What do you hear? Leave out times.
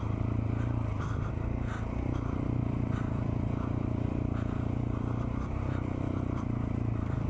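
KTM single-cylinder dirt bike engine running on a rocky trail, its pitch rising and falling as the throttle opens and closes, with a few faint knocks.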